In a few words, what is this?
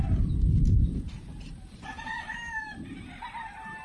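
rooster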